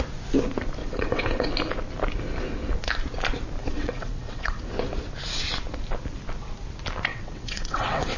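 Close-miked eating of soft cream-filled sponge cake: wet chewing and lip-smacking with many small mouth clicks, and the metal spoon scooping into the cake.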